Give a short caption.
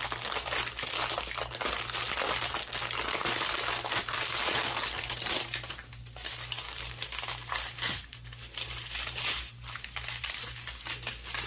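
Plastic packaging crinkling and rustling as a wrapped bundle of small zip bags of diamond-painting drills is opened and the bags handled.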